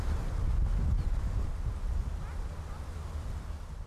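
Wind noise on the microphone: a steady deep rumble with a hiss above it.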